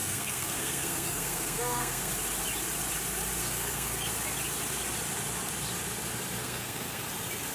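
Steady outdoor background of a low machine-like hum under an even hiss, with a brief distant voice about one and a half seconds in.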